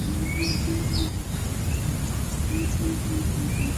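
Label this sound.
bird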